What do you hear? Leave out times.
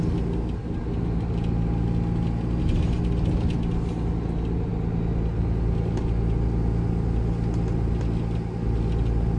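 Cummins ISCe six-cylinder diesel engine of a Dennis Trident 2 double-decker bus running at a steady speed, heard from inside the lower deck as a continuous drone.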